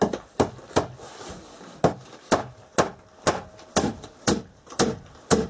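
Hammer driving nails into wooden boards: a run of sharp strikes, about two a second, with a short pause about a second in. Some strikes leave a brief ringing tone.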